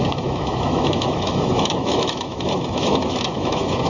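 Pickup truck driving over a rough unpaved road, heard from the open bed: a steady rushing noise full of small rattles and knocks.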